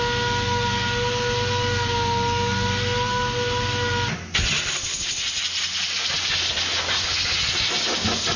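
Orbital sander running with a steady whine as it sands down body filler, cutting off about four and a half seconds in. Then compressed air hisses steadily from an air blow gun blowing the sanding dust off the panel.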